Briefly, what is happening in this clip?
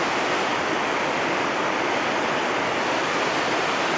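Steady rushing of fast-running water, such as a snowmelt stream or waterfall.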